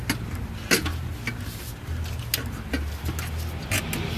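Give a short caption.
Scattered light clicks and knocks of metal parts being handled and fitted in a car's underbody, over a low steady hum.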